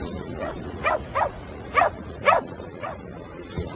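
A small dog barking: about six short barks in quick succession, the loudest two near the middle.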